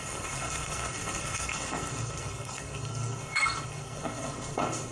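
A wooden spatula stirring a thick, simmering gravy in a metal kadhai, with soft scraping and bubbling. The spatula knocks sharply against the pan about three and a half seconds in, and more softly near the end.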